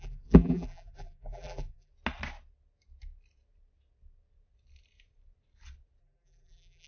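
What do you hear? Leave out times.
A plastic slime tub is handled and opened, giving scattered knocks and clicks.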